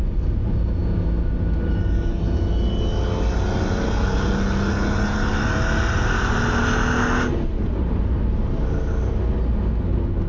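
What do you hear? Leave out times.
Ferrari Testarossa's flat-12 engine heard from inside the cabin while driving, its revs rising and dropping in steps through the gears, over a steady low road rumble.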